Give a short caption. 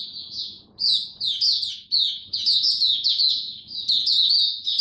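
Caged white-eye singing. A few separate high chirps come first.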